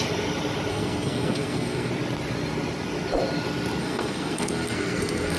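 Steady background hum with a knock about halfway through, then a few light clicks as a knife works on a tilapia on a wooden cutting board.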